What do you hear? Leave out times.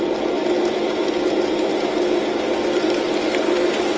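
HO-scale model train, a Tomix EF64 1000 electric locomotive hauling 115-series cars, running on the track: a steady mechanical hum from the motors with a fine rattle of wheels over rail joints and crossings.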